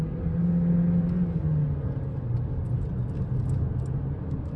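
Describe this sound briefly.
Cabin sound of a 2013 Chevy Cruze's 1.4-litre turbo four-cylinder accelerating on the road.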